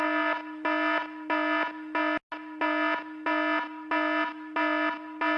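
An alarm beeping in an even, repeating pattern, about three beeps every two seconds. It breaks off for an instant about two seconds in.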